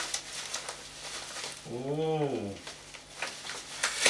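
A man's low hum, rising then falling in pitch for just under a second, over faint scratching and clicking as a knife works at duct tape on a plastic-wrapped parcel.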